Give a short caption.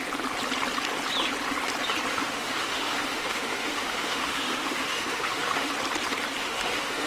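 Steady rushing water from a stream or cascade.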